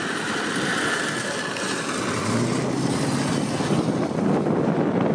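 A car driving along, heard from inside the car: steady engine and road noise. A steady higher hiss fades out over the first half, and a low engine note comes in about halfway through as the car pulls ahead.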